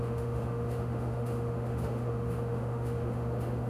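A steady low electrical hum with a faint hiss and a few faint ticks.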